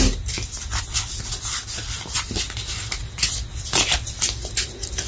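Pokémon trading cards being handled and slid through the hand: faint scattered rustles and light clicks, with a sharper snap just after the start and another about four seconds in.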